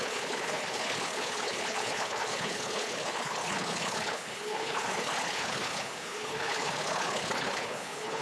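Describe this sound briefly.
Truck-mounted wood chipper chipping whole logs fed in by a crane grapple: a loud, continuous grinding, shredding noise.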